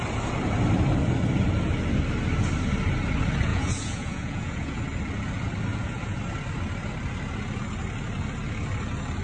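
Fire engine with a Pierce Velocity cab, its diesel engine running loud and steady as the truck pulls forward. There are two short hisses about two and a half and three and a half seconds in.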